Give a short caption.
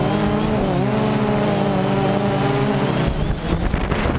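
DJI Phantom 2 quadcopter's motors and propellers whining, heard very close from the drone's own camera, the pitch wavering slightly as it holds and manoeuvres.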